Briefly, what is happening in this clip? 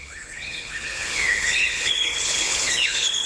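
Many birds chirping and calling at once, with short rising and falling calls over a steady high hiss.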